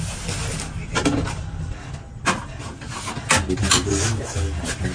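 Plastic hamster wheel turning with a low rumble and scattered clicks and knocks as dwarf hamsters run in it. The sharpest knocks come about three and a half seconds in, as the wheel comes to rest.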